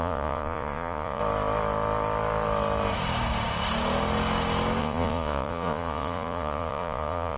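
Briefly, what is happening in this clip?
Can-Am Outlander X MR 850 ATV's V-twin engine, heard through a Yoshimura slip-on exhaust, pulling steadily under throttle with a few brief lifts.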